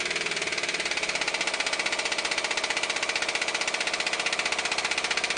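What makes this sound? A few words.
hydraulic hood lift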